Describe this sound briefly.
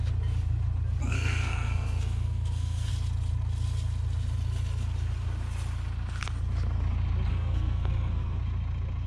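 A tractor's engine idling with a steady low hum.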